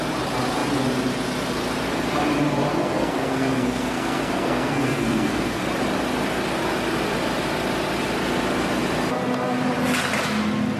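An engine runs steadily with a low, even rumble, and cuts off abruptly near the end.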